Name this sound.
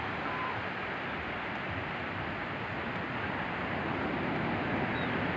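ocean surf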